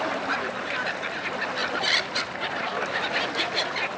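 A large mixed flock of gulls and ducks calling over one another, a dense, constant chatter of many short squawks and quacks.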